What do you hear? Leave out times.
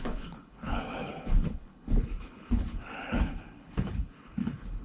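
Irregular knocks and thumps.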